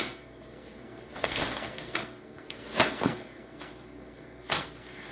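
Zip-top plastic bag rustling in a few short, separate crinkles as it is held open and seasoned flour is tipped into it from a glass bowl.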